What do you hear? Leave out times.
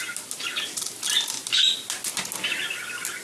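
Tiny seed beads sprinkled by hand onto a wooden flower on paper.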